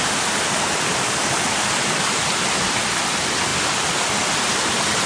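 Small waterfall spilling down a rock face into a pool: a steady rush of falling water.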